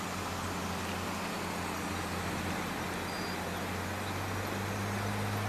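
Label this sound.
vehicle engine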